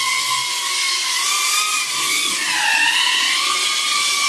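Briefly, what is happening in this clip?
FPV drone in flight.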